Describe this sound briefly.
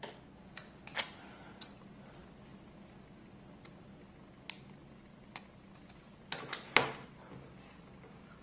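Small handling sounds of plastic LEGO pieces and a sticker sheet: scattered light clicks and rustles.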